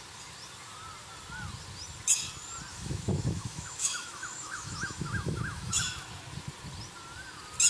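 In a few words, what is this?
lapwing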